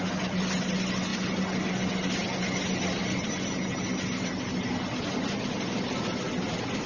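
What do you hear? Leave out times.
800-type single-sided pasting machine (box folder-gluer) running steadily: an even mechanical hum and rattle.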